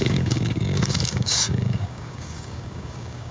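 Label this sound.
voice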